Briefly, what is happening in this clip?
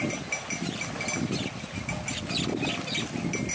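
Water buffaloes grazing close by, tearing and chewing rice stubble in a run of irregular crunching, rustling strokes. A faint, high, rapidly repeating ticking runs behind it.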